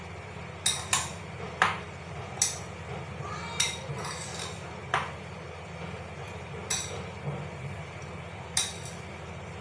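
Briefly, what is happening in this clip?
A spoon clinking and scraping against a ridged glass bowl as chopped salad is tossed and mixed.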